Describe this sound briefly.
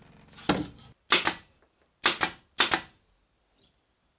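Air-powered pin nailer firing 0.6 mm pins into a plywood cabinet panel.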